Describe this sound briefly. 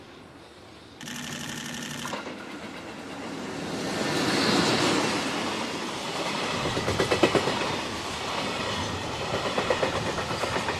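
EH500 electric locomotive hauling a long container freight train past.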